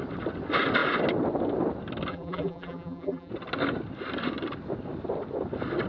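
Strong wind buffeting the microphone of a Pearson Ariel sailboat under sail in 20–25 knot wind, with a steady low rumble and repeated surges of rushing, splashing water along the hull as it plows through the swell.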